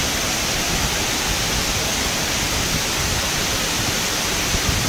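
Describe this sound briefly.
Saluopa waterfall, a steady, loud rush of falling water with no break.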